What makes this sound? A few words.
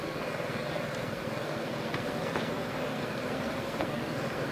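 boat engine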